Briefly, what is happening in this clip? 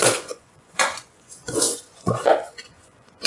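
Packaging of a graphics card support bracket being opened and handled.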